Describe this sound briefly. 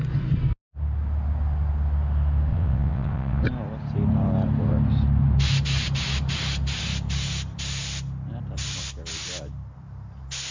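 Paint spray gun triggered in short hissing bursts: a quick run of them.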